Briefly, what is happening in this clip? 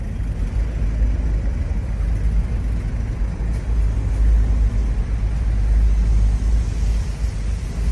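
Outdoor city ambience: a steady, deep rumble that rises and falls a little, with no distinct events standing out.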